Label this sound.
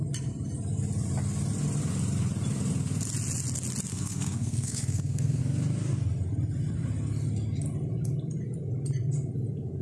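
plastic bag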